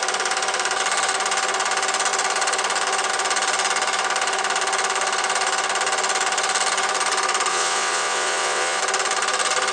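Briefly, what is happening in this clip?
Cine film projector running steadily, its motor and film transport giving an even mechanical whirr with steady tones over a constant hiss.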